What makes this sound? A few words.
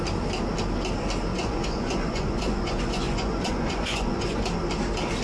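ticking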